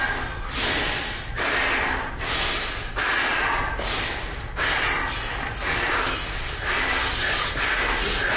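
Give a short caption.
Woodwind quintet playing soft, breathy, mostly unpitched air sounds that swell in and out one after another.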